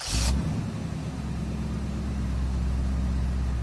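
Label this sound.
car engine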